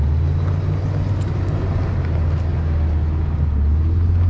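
Ford Excursion crawling slowly over a rocky dirt trail: a steady low engine rumble with the crunch and small clicks of tyres rolling over gravel and stones, growing a little louder as the truck draws alongside near the end.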